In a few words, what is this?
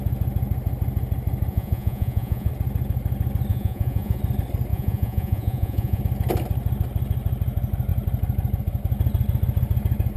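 motorcycle engine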